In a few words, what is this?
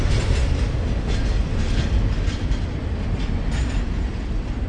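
freight train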